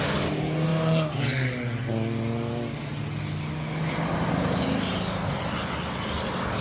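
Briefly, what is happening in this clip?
Car engine accelerating hard.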